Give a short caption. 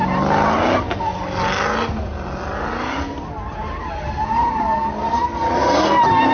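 A car spinning donuts.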